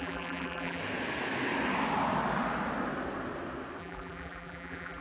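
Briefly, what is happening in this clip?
A car passing by on the street.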